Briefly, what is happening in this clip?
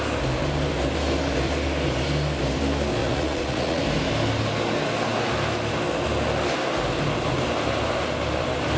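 Motorcycles riding inside a steel-mesh Globe of Death, their engines running loud and steady without a break as they circle.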